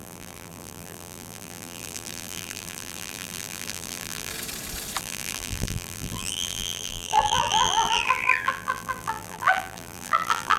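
Garden hose spraying water, a steady hiss that grows louder. About six seconds in, a child starts squealing with a high cry that falls in pitch, followed by more shrieks and squeals while being sprayed.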